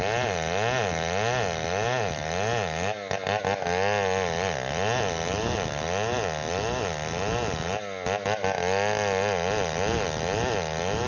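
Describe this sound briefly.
Two-stroke chainsaw ripping a log lengthwise into planks, running at high revs with its pitch wavering as the chain loads and clears in the cut.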